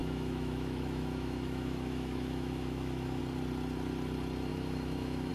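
A boat engine running steadily at an even speed, a constant engine drone with no change in pitch.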